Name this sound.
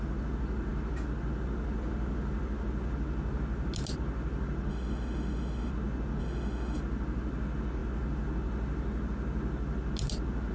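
computer mouse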